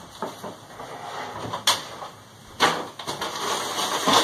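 Handling sounds as items are lifted out of shopping bags: small ticks, two sharp knocks about two and three seconds in, then rustling that grows toward the end.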